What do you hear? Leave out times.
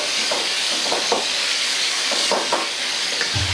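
Bamboo shoots sizzling as they are stir-fried in a wok over a high gas flame, with a metal ladle scraping and clanking against the wok as it is tossed.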